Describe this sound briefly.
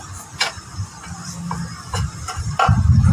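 Scattered small clicks and taps of metal parts handled by hand: the screws, wire eye terminal and mounting plate of a Kawasaki Fury's fuel gauge sender being worked into place.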